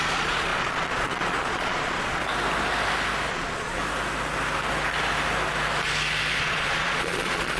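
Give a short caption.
Ice skates scraping and carving on ice in swelling waves, with a few faint clicks of stick blade on puck, over a steady low hum.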